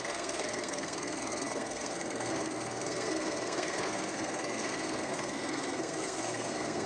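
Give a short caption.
Small chaff cutter running steadily, its rotating blades chopping green fodder as it is fed in. The machine noise is loud and unbroken.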